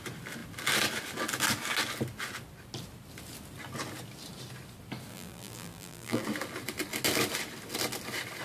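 Craft handling noises on a tabletop: a few sharp knocks about half a second in and again near the end, as the wooden sleigh is shifted and artificial pine picks are handled, with scratchy rustling of the picks in between.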